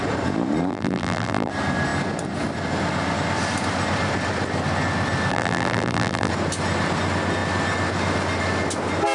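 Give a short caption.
GE Dash 9 diesel locomotives passing under power, a steady engine drone with wheels rolling on the rails.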